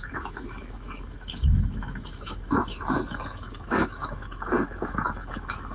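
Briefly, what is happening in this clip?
Close-up wet eating sounds of octopus and noodles in sauce: biting, chewing and slurping, heard as many short, moist smacks and clicks at an uneven pace.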